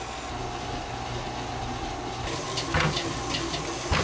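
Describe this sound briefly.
Steady hum of kitchen machinery in a doughnut shop.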